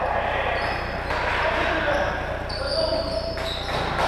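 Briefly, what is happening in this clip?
Basketball game in a large gym: the ball bouncing on the wooden floor amid players' voices calling out, echoing in the hall.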